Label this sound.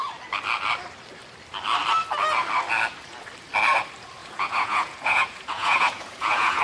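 flamingo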